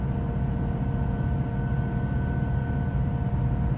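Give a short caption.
A Class 166 Turbo diesel multiple unit heard from inside the carriage, its underfloor Perkins diesel engine running steadily as the train travels. It is a continuous droning hum over a low rumble.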